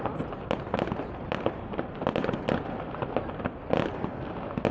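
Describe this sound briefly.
Fireworks display: a dense, continuous run of sharp cracks and shell bursts.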